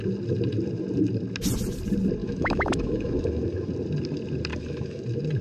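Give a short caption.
Underwater ambience recorded on a rocky seabed: a steady, dense low crackling wash.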